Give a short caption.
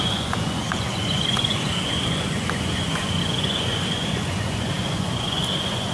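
A frog calling steadily in the background.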